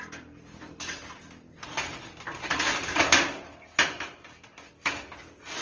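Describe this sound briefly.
Thin mini-rib metal wall cladding sheet being pushed and fitted into place by hand, rattling and banging irregularly as the sheet flexes against the wall.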